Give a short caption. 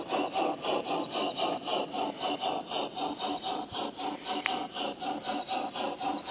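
Steam-locomotive chuffing from the onboard sound system of a G-scale Bachmann Spectrum 2-6-6-2 Mallet model as it runs, a fast, even beat of rasping puffs.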